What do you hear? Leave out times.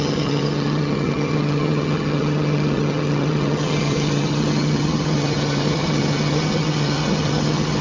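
Large circular sawmill running with a steady drone.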